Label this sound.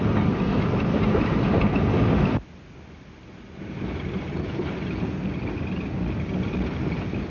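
steam train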